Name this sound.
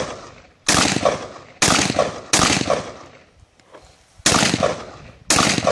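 rifle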